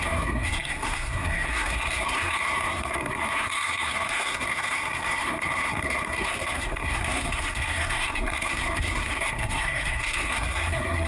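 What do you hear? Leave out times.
Rally car's engine running at speed, heard from inside the cabin, with steady road and wind noise and no letup.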